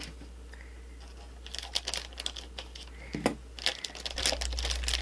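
Black foil blind bag crinkling as it is handled and opened by hand, in irregular crackles that start about two seconds in and grow denser near the end.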